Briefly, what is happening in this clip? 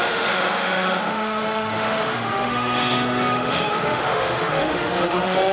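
Several four-cylinder tuner race cars running on a dirt oval. Their engines rev up and down through the corners and down the straights, with several overlapping pitches rising and falling.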